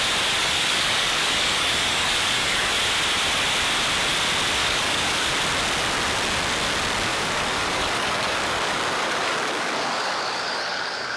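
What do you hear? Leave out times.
Loud, steady rush of wind blasting over an externally mounted camera microphone on a Pitts aerobatic plane in flight, with the aircraft's engine blended into the noise.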